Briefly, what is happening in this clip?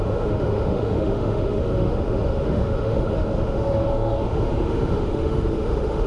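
Yamaha F1ZR's single-cylinder two-stroke engine heard from the bike while riding.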